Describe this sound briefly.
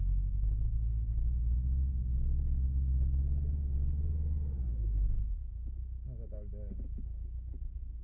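The low rumble of a Subaru Forester 2.0XT's turbocharged flat-four engine, heard from inside the cabin.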